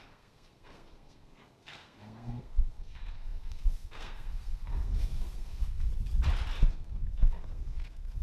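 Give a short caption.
Jersey cow calling to her newborn calf: three short low calls with a wavering pitch.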